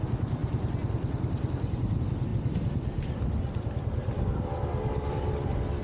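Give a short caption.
Low, fluttering rumble of a passing motor vehicle's engine.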